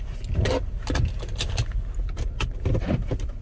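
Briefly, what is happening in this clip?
Cabin noise of a 2011 GMC Terrain on the move: a low, steady road rumble with a string of light, irregular clicks and rattles.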